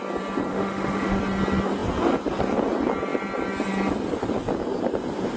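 Wind buffeting the microphone and road noise from a vehicle travelling at speed in traffic. A steady low droning tone sounds over it for about two seconds and again briefly near the middle.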